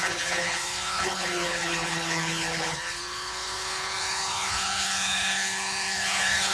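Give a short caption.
Corded electric sander running on wood with a steady whine, its pitch dipping and recovering a few times as it is pressed into the work.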